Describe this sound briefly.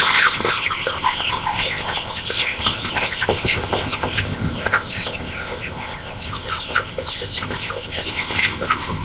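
A flock of 60-day-old Sonali chickens calling, many short high-pitched calls overlapping one another.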